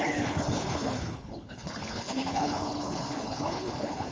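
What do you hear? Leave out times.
Feng Tai FT011 RC speedboat's brushless motor whining as the boat runs across the water.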